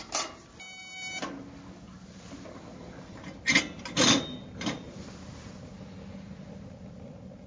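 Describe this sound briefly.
Knocks and clatters of things being handled.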